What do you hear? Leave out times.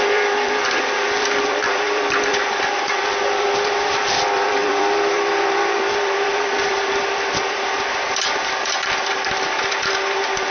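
Intermittent metallic clinks and clicks of hydraulic hose fittings and a socket wrench being worked by gloved hands.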